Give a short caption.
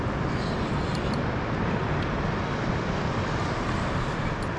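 Steady rushing noise of wind buffeting an action camera's microphone at sea, with a few faint clicks.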